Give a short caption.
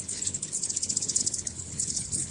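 Hummingbirds at a nectar feeder: a low buzzing wing hum under a continuous run of rapid, high-pitched chittering, which swells a few times.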